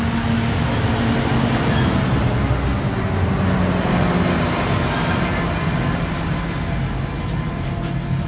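A large truck passing on the street, its engine running with a steady low drone that shifts slightly in pitch.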